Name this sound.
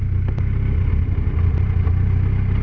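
motorcycle engine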